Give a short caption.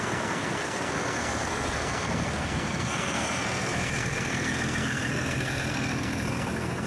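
Heavy diesel trucks, Kenworth and Freightliner prime movers, driving past one after another in a convoy.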